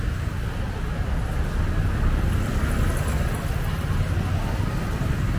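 Street traffic noise: steady motor-vehicle sound with a heavy low rumble.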